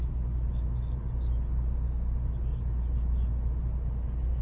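Shinkansen train running at a steady pace: an even, loud low rumble with a hiss of running noise above it.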